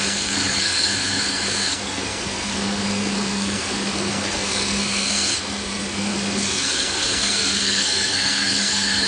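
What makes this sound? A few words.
belt grinder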